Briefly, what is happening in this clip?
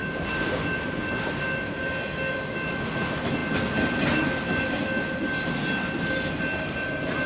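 A long freight train of autorack cars rolling steadily past a road crossing: a continuous rumble of wheels and cars, with a few steady high-pitched tones running under it.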